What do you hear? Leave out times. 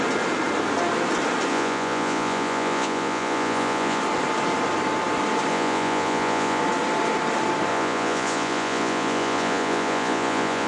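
Steady industrial machinery noise in a forging shop: an even rush with faint high whining tones, and no hammer blows.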